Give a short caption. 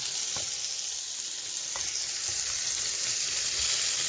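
Whole freshwater fish sizzling on a ridged metal grill grate over hot charcoal embers: a steady high hiss with scattered small crackles.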